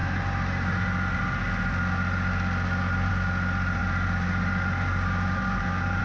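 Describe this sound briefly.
Tractor engine running steadily while pulling a three-point mounted moldboard plow through the soil. It is a constant, even drone with no change in speed.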